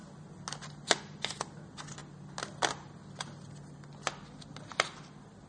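Wax crayons clicking and knocking against each other and the table as one is put down and another picked out, about a dozen sharp irregular clicks, over a steady low hum.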